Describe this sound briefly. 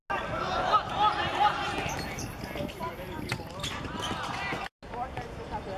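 A futsal ball being kicked and bouncing on a hard outdoor court.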